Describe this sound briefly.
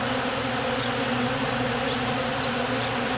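Steady, even buzzing of a large crowd of honey bees flying around a tub of broken honeycomb, cleaning out the leftover honey.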